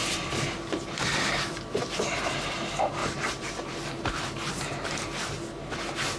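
Hands rolling, pressing and folding baguette dough on a floured work surface: soft rubbing and shuffling with a few light taps, over a faint steady hum.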